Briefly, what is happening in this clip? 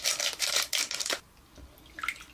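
Spatula stirring yeast into water in a glass bowl.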